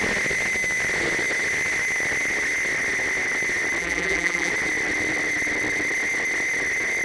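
Onboard sound of a Suzuki GSX-R1000 inline-four engine in a racing prototype at low revs while the car slows, its note slowly falling. A loud steady high-pitched whine runs over it, and the whole track is loud and saturated.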